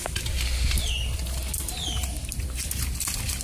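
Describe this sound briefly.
Freshly caught fish flapping in an aluminium pot of water and in the cast net: scattered sharp slaps, knocks and splashes. Birds give short falling chirps in the background.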